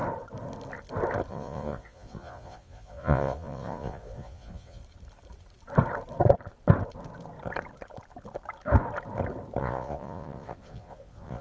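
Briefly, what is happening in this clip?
Muffled underwater noise picked up by an action camera mounted on a speargun as the diver moves: irregular gurgling water sounds and knocks against the housing.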